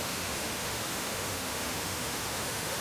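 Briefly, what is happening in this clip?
Waterfall and mountain stream: a steady rush of white water pouring over and between boulders.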